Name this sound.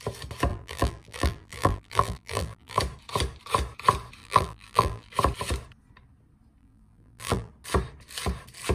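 kitchen knife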